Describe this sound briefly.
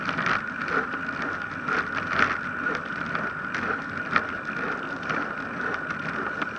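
A road bicycle rolling downhill on asphalt, heard from the bike: a steady rush of tyre and wind noise with a constant whine, broken by small rattles and knocks from the rough, cracked road surface.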